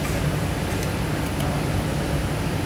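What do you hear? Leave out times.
Metal cutlery clinking against a ceramic plate.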